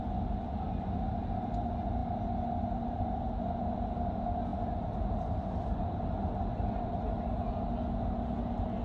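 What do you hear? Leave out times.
Doha Metro train running at speed through an underground tunnel, heard from inside the front car: a steady low rumble with a constant hum over it.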